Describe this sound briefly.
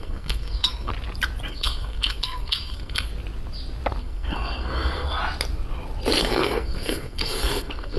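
Close-miked eating of soft braised pork brain: wet chewing, lip smacks and many small irregular mouth clicks, with a few longer wet sounds now and then.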